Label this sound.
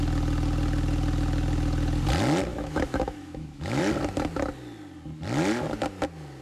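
car engine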